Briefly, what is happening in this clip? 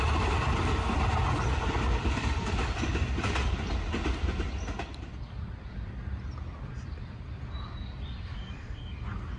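Red-striped E233-series electric train moving at the platform.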